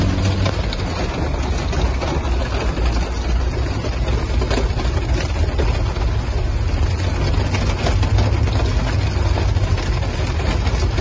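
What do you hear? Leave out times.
Car driving through flood water in heavy rain, heard from inside the cabin: a steady low rumble of engine and road noise, with the hiss of tyres in standing water and rain hitting the windscreen.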